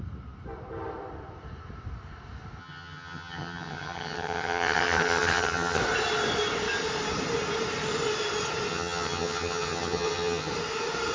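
Amtrak passenger train, an ACS-64 electric locomotive hauling passenger coaches, approaching and passing close at speed. The rush and rumble of wheels on rail grows to full loudness about four seconds in, with a steady high tone over it.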